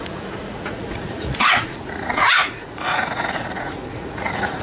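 Bulldog puppy barking twice, two short yappy barks less than a second apart, the second a little longer.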